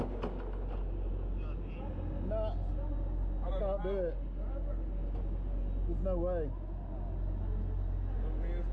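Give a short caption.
Steady low hum of a five-car LNER Azuma train standing at the platform, with indistinct voices and occasional sharp knocks over it.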